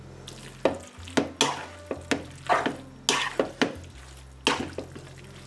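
Wooden spoon stirring and tossing fettuccine with salmon in a thin milk sauce in a nonstick frying pan. From about half a second in come irregular scrapes and knocks of the spoon against the pan, roughly two a second.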